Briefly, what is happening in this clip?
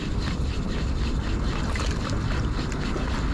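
Wind buffeting the microphone as a steady low rumble, with many small irregular ticks over it.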